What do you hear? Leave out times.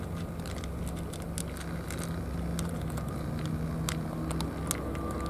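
Cats crunching dry kibble from plastic trays: irregular sharp clicks, over a steady low hum.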